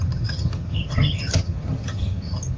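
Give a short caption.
Caged spotted dove moving about, making a scatter of soft clicks and rustles.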